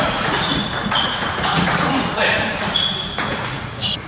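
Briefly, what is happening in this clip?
Table tennis ball clicking rapidly back and forth between bats and table through rallies, each hit a short sharp tick, in a reverberant sports hall. Voices carry in the background.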